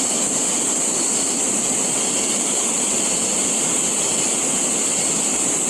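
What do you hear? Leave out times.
Steady rushing of a flowing river, an even noise without breaks, with a constant high hiss above it.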